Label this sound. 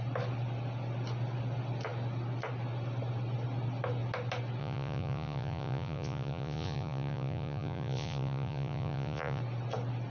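knife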